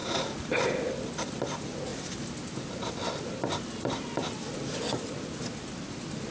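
Pencil drawing on lined notebook paper: faint scratching strokes with a few sharp ticks scattered through.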